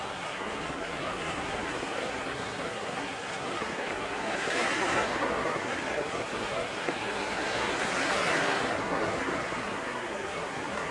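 Ocean surf breaking and washing around, with wind buffeting the microphone. The wash surges louder twice, about four and a half and seven and a half seconds in.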